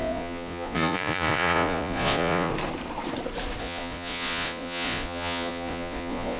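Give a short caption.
A thick stew of peas in a large metal pot being stirred with a wooden paddle: wet sloshing and squelching with small knocks against the pot.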